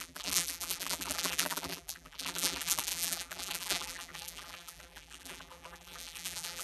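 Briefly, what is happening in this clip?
Thin plastic bags and cellophane wrap around plastic model-kit runners crinkling and rustling as they are handled, in uneven bursts with short pauses between.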